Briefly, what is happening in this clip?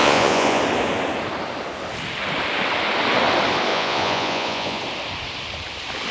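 Small waves breaking and washing over a shingle beach, in two swells that build and fade, with wind gusting across the microphone.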